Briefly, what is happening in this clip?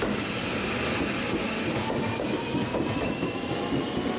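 Seibu 40000 series electric train pulling away from a station: its Toshiba IGBT-VVVF inverter and permanent-magnet synchronous motors whine in tones that climb in pitch as it accelerates.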